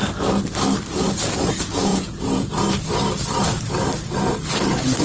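Rhythmic scraping, about three strokes a second, over a steady low rumble.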